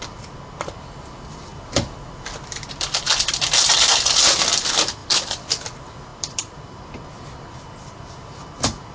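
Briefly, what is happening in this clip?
Trading cards and packs being handled at a table: scattered clicks and taps as cards are set down and sorted.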